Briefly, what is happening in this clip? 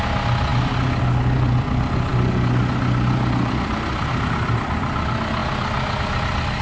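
Isuzu NQR cab-over truck's engine idling steadily.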